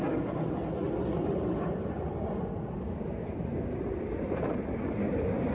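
Jet engine noise from a formation of KAI T-50B Golden Eagle jets flying past: a loud, steady rush.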